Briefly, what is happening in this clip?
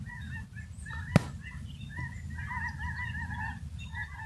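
A flock of geese honking as it flies over: many short overlapping calls, faint, over a low steady rumble.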